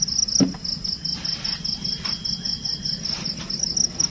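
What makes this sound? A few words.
insects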